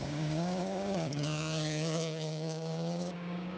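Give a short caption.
Renault Clio Rally3 Evo rally car's engine at high revs on a gravel stage, heard as the car approaches.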